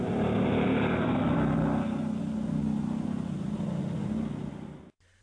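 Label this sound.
vehicle engine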